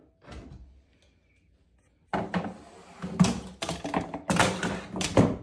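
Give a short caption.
Sledgehammer blows smashing a wooden desk's drawers and frame to pieces: heavy thuds and knocks in clusters of several strikes, with short pauses between the clusters.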